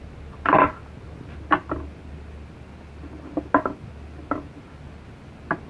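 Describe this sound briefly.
Kitten pawing at a wooden cat activity box, making a scatter of light knocks and taps, about nine in all.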